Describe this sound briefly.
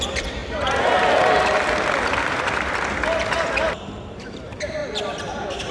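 Basketball bouncing on a hardwood gym court during live play.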